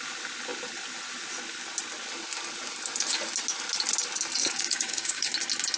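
Besan-battered boiled egg halves deep-frying in hot oil: a steady sizzling hiss that turns into busy crackling and popping about two and a half seconds in.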